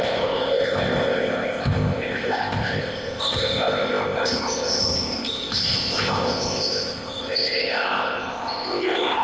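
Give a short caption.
A basketball being dribbled on a hardwood gym floor during play, with short high squeaks and players' voices, all echoing in a large gym.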